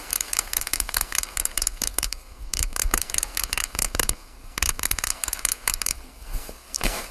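Close-up handling of a makeup pencil: quick scratchy clicks and taps, several a second, in three runs, then a single click near the end.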